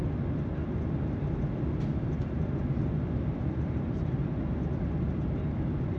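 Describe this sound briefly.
Steady low rumble of cabin noise inside a Boeing 737-800 airliner, from its CFM56-7B engines and the air around the fuselage.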